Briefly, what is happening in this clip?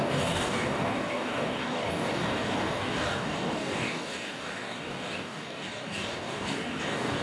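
Double-stack intermodal well cars rolling past close by: a steady rumble of steel wheels on rail.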